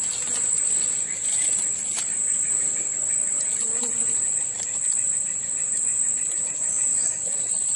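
Insects keeping up a steady high-pitched drone, with a few light ticks near the end.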